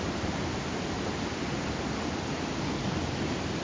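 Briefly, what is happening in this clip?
White water of a fast mountain stream rushing and churning over boulders and small cascades, a loud, steady rush with no letup.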